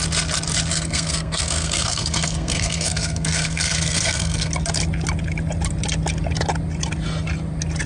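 A dog lapping water from a steel bowl with ice cubes in it: quick wet splashing laps, one after another, over a steady low hum.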